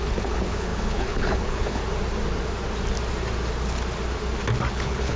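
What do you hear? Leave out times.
Honeybees buzzing steadily around an open hive. A few light knocks of wooden hive parts being handled.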